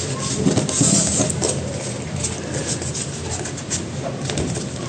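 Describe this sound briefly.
A sheet of A4 printer paper being folded and handled into a paper airplane: rustling and crinkling, with sharp crackles as folds are creased.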